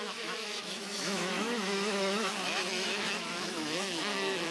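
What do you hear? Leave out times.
Several 125cc two-stroke motocross bikes racing, their engines revving up and down in quick, overlapping waves of pitch.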